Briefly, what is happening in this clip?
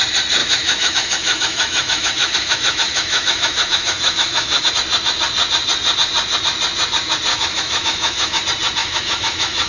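Märklin H0 model freight train running past on the layout.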